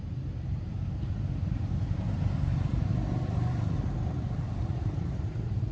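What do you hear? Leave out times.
Motor scooters passing on a nearby road.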